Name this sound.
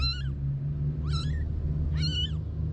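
kitten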